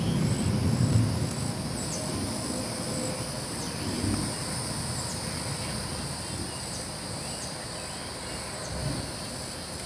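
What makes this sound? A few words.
thunder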